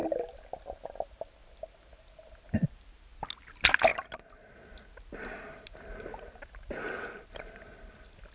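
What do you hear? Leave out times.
Underwater water noise.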